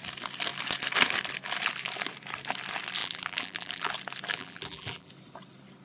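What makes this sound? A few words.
plastic bag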